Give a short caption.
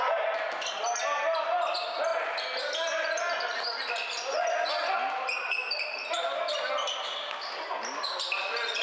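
Basketball game on a wooden court: the ball bouncing as it is dribbled, many short sharp strikes, over players and spectators calling out, all echoing in a large sports hall.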